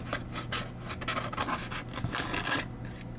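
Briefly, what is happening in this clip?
Paper envelope being opened with a knife and handled: faint scratching and rustling of paper in short strokes.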